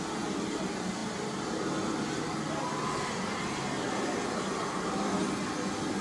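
Steam locomotive No. 1638 standing with a steady hiss of escaping steam from low down around its wheels and cylinders.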